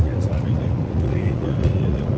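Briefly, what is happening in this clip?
Steady low drone of a vehicle's engine and tyres heard from inside the cab while cruising at highway speed.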